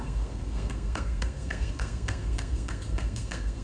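About a dozen light, sharp clicks made by hands, irregularly spaced at roughly three or four a second, starting about a second in and stopping just before the end.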